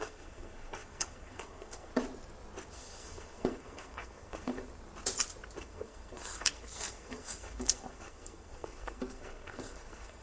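Close-miked eating sounds: a person chewing noodles, with wet mouth smacks and scattered small clicks as fingers pick food from a foil-lined tray.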